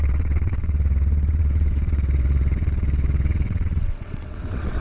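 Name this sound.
outboard motor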